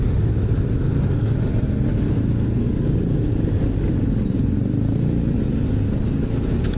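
Motorcycle engine running at low road speed, heard from the rider's seat along with road noise, its pitch wavering slightly up and down.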